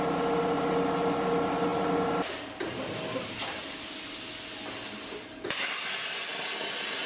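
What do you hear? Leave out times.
CNC plasma cutter torch hissing as compressed air blows through it and the arc cuts sheet metal.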